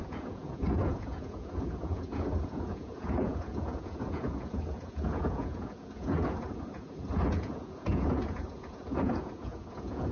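Beko WDR7543121S washer-dryer's drum tumbling a soapy wash load: water and wet laundry slosh and swish as the clothes drop, in irregular surges about every second.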